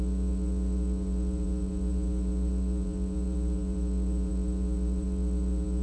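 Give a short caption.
Steady electrical mains hum with a stack of low overtones and a faint high-pitched whine.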